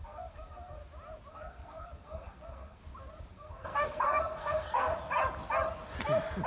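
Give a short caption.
Pack of beagles baying on a scent trail, a run of repeated high calls overlapping one another.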